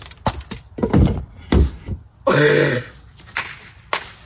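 A fireman's axe dropped onto a disco ball: a sharp crack at the start, then a run of heavy thunks and clatters as the axe bounces and flips over, the two deepest hits about one and two seconds in, a short rasping noise midway and two light knocks near the end.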